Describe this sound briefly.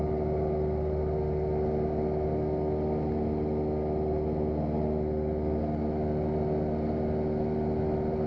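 Light aircraft's piston engine and propeller running steadily in level flight, heard from inside the cabin as an even, unbroken drone.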